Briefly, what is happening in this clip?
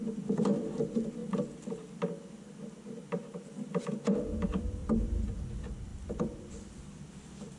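Irregular clicks, taps and light knocks of plastic and metal as the all-in-one's blower cooling fan is handled and fitted against the motherboard, over a low steady hum.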